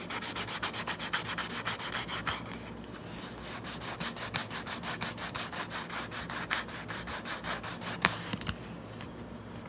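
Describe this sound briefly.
Canvas cloth rubbed quickly back and forth along the edge of a piece of vegetable-tanned leather, burnishing the edge, in three bouts with short pauses between them.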